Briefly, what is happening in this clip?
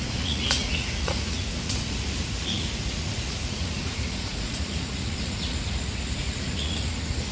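Forest ambience: a steady low rumble with a scattered handful of short, sharp clicks and snaps, and a few brief, faint bird chirps.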